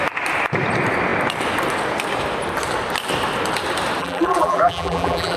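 Steady crowd noise and voices in a large sports hall, with a few sharp single clicks of a table tennis ball between points and a short call from a voice near the end.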